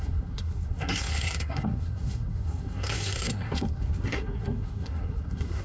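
Socket wrench working a brake caliper bracket bolt as it threads in stiffly: a few light metallic clicks and two short scraping spells over a low steady hum. The stiffness is something the mechanic puts down to old Loctite on the threads, unsure whether it is cross-threaded.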